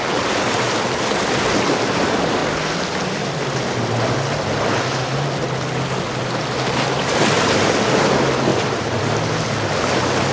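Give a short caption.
Surf and wind buffeting the microphone, with a powerboat's engine droning underneath.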